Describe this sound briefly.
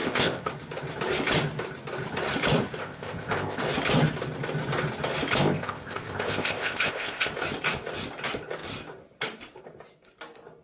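Nelson Brothers hit-and-miss engine running on battery-and-coil ignition.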